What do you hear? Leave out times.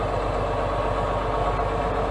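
Atlas 1602 hydraulic excavator's diesel engine running steadily as the machine drives, heard from the cab.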